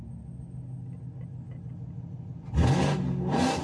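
Camaro V8 with catless long-tube headers, an X-pipe and an AWE Track Edition axle-back exhaust, idling with a deep rumble, then a sharp throttle blip near the end that revs up twice in quick succession and falls back toward idle, loud inside the cabin.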